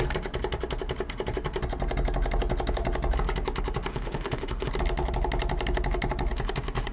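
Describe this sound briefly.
Continuous typing on a Vortex Cypher US1 68-key mechanical keyboard with Cherry MX Silent Red switches and PBT keycaps: a rapid, steady run of muted keystrokes. The thick case still has a hollow resonance, by the reviewer's account.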